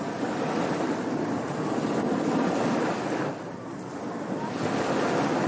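Surf breaking and washing up a beach: the wash swells over the first three seconds, eases off briefly, then builds again about five seconds in.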